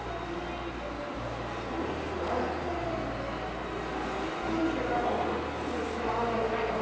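Indoor hall ambience: a steady mechanical rumble with faint, indistinct voices of other people coming and going.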